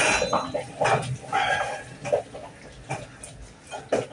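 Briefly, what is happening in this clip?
Stainless steel pot lid and pot clanking as the lid is lifted and the pot is stirred: a few sharp metallic knocks with short ringing.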